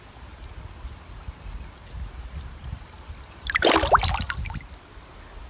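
Water sloshing and splashing as a freshly caught bass is held and moved at the surface of a creek, with one louder splash about four seconds in. A low rumble runs underneath.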